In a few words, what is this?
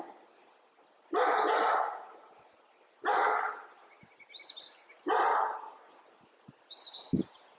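animal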